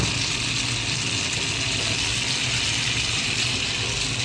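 Pork neck slices with garlic and green chili sizzling steadily in a frying pan, over a steady low hum.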